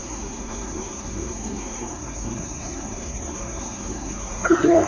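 Crickets chirring steadily in one high, even tone. Near the end a louder, pitched sound starts suddenly over them.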